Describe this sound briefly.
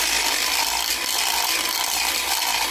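Makita die grinder with a double-cut carbide burr running steadily and rasping away cast iron inside a cylinder-head port, porting the short side radius.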